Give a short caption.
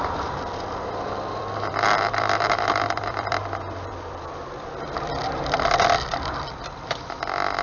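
Car engine running with road and tyre noise, heard from inside the car as it drives across tarmac.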